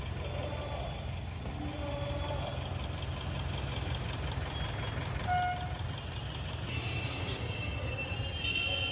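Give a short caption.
Busy city road traffic heard from inside a car: a steady low rumble of engines and tyres.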